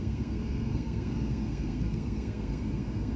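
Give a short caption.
Passenger aircraft cabin noise on final approach: a loud, steady low rumble of engines and airflow.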